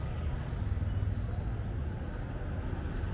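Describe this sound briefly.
Street ambience of road traffic.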